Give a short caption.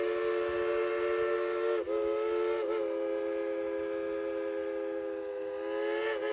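Steam locomotive whistle on former White Pass & Yukon 192 blowing a chord of several notes at once.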